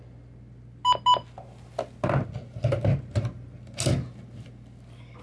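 Midland WR-100 weather radio's keypad beeping as its buttons are pressed: two pairs of short high beeps about a second and a half apart. After them comes a run of knocks and clatter from the radio being handled, the loudest about three and a half seconds in.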